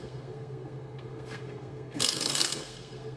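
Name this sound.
arc welder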